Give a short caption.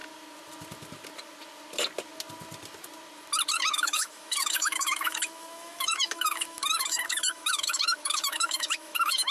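Scattered light clicks and taps of a dye spoon against jars and a cup as powdered dye is sprinkled onto a tied shirt, over a steady hum.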